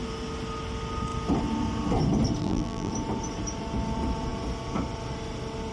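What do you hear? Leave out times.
Hydraulic straw baling press running with a steady hum.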